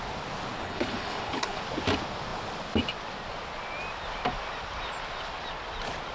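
About five sharp knocks and clunks, the loudest about two and a half seconds in, from a man handling a rooftop tent on a Jeep Wrangler TJ and shifting his footing on the back of the Jeep, over steady outdoor background noise.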